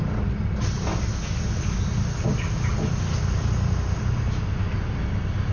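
City bus heard from inside: a steady low engine and road rumble, with a sudden loud hiss starting about half a second in and running on, slowly easing off.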